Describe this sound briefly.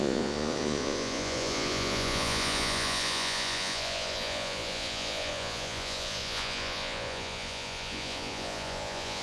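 Electric race motorcycles accelerating on a wet track: the high whine of their electric motors rises in pitch again and again over a steady rushing noise.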